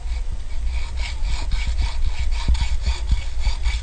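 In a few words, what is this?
bow saw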